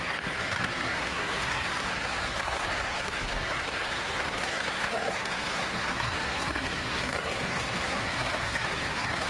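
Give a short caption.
O scale three-rail toy train rolling along tubular metal track, heard from on board: a steady rushing clatter of metal wheels on the rails.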